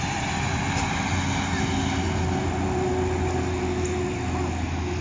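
Steady drone of a distant engine, a low hum with a few held tones above it.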